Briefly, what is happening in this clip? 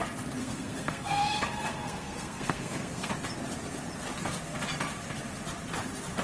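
Railway carriages running past.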